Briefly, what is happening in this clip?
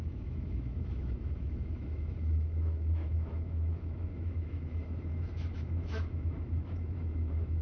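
Tram cabin noise.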